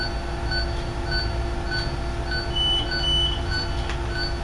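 Operating-room patient monitor beeping with the pulse: a short beep repeating at an even pace, a little under two a second, over a steady machine hum. A longer, higher beep sounds twice about three seconds in.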